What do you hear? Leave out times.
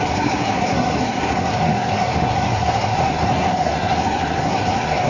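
Diesel inboard engine of a wooden abra water taxi running steadily under way, heard from aboard: a low, even drone with a thin steady whine above it.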